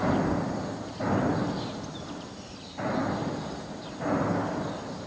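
Heavy weapons fire in a city street battle: four sharp, deep booms roughly one to two seconds apart, each trailing off in a long echo among the buildings.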